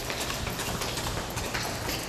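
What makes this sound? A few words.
footsteps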